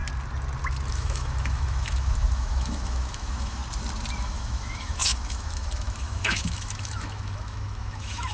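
Tap water running and splashing from an outdoor spigot as plastic syringes and needles are rinsed clean by hand, with two sharp clicks around the middle.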